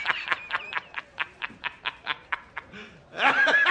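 A man laughing hard in a fast, even run of 'ha-ha-ha' pulses, about four or five a second, rising into a higher, drawn-out laugh near the end.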